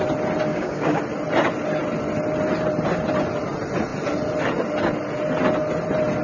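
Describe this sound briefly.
JCB 3DX backhoe loader at work: its diesel engine running steadily under a constant whine.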